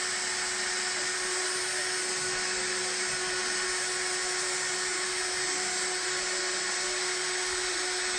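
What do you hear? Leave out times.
Proxxon spindle on a home-built gantry CNC router, spinning at high speed while its bit mills through a wooden disc: a steady whine over the noise of the cutting.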